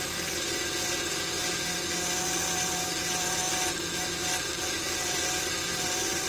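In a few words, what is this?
power steering pump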